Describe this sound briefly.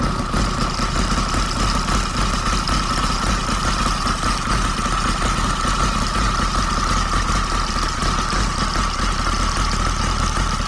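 Saito FA120 R3 three-cylinder four-stroke glow radial model engine running steadily on a test bench, its propeller turning.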